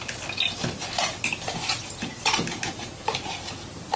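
Soaked scrap paper and water being poured from a container into a small blender jar: faint drips and a scatter of small wet clicks and light knocks.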